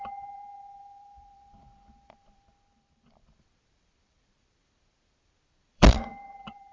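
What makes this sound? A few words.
shotgun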